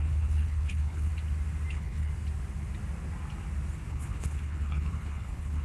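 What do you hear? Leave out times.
A steady low rumble that swells and eases slowly, with faint scattered clicks over it.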